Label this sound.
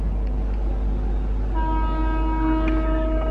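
train horn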